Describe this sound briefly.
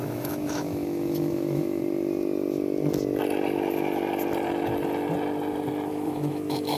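Small electric suction pump running with a steady hum, drawing honey from stingless bee honey pots through a hose.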